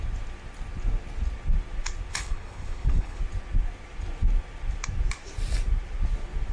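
Plastic Wiki Bricks building bricks being handled and pressed together on a truck model: dull low thumps of handling throughout, with sharp plastic clicks, two about two seconds in and three more close together a little past halfway.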